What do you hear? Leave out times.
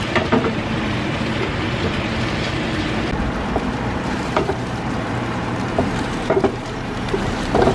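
Chicken and green peppers sizzling loudly in a frying pan as they are stirred with a wooden spatula.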